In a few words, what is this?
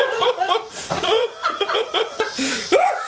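laughter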